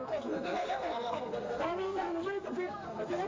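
Several men talking and calling out over one another at once, a jumble of overlapping voices during a scuffle to hold someone down.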